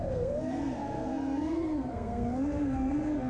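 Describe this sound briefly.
180 mm FPV racing quadcopter's brushless motors and propellers whining in flight, loud and continuous, the pitch swooping up and down with each throttle change and holding steady between them.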